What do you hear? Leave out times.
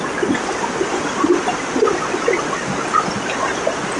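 Mountain stream running over rocks: a steady rush of water with many small splashes and gurgles.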